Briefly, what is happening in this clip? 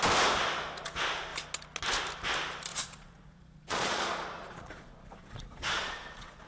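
Sig P226 9mm pistol fired in quick strings of shots at steel targets, with the clang and ring of steel after many of the hits. The strings are broken by two short pauses.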